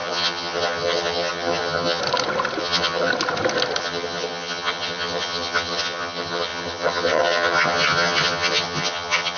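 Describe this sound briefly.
Water heard through an underwater camera.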